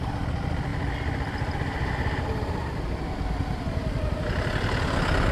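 Motorcycle engine running as the bike rides at low speed, heard from the rider's seat, with a rush of noise that builds about four and a half seconds in and then eases.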